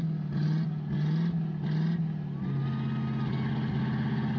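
Off-road 4x4's engine working under load. For the first two and a half seconds the revs surge and drop in quick pulses, about every 0.6 s. After that the engine holds a steady note.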